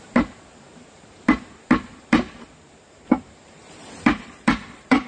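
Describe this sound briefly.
A hand tool striking wood over and over: about thirty sharp knocks at an uneven pace, often in quick pairs.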